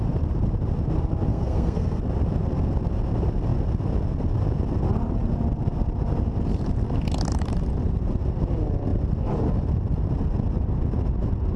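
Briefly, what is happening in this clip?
Car driving at road speed, with heavy wind noise on an outside-mounted microphone.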